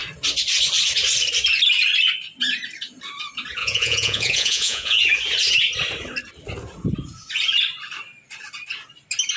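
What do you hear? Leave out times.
A flock of budgerigars chirping and chattering continuously in a busy, overlapping warble, with a few short lulls.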